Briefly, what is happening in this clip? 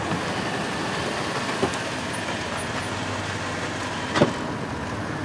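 A Range Rover Sport SUV rolling up slowly and coming to a stop, its engine and tyres a low steady sound.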